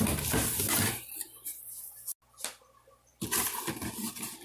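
Cardboard box being handled and opened: a few knocks and rustles in the first second, one sharp click, then cardboard rustling and scraping near the end as the lid comes up.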